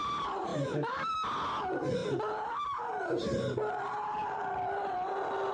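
A young woman screaming and wailing during an exorcism, in a replayed recording: long held cries that slide up and down in pitch, one after another without a break.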